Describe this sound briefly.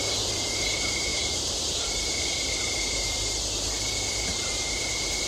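Insects singing.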